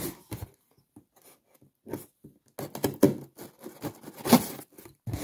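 Kitchen knife slitting the packing tape along a cardboard box's seam: irregular scratchy cutting and scraping strokes, in two spells with a pause of about two seconds between them.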